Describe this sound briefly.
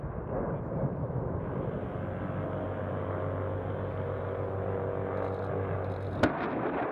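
Little Bird light helicopter running steadily, its turbine and rotor making a pitched drone. Four sharp bangs from weapons fire or impacts break through it.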